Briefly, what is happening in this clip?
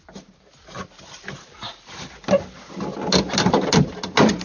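Plastic clicks, knocks and scrapes from a Skoda Octavia 2's third brake light housing and surrounding trim being worked by hand to free its clips.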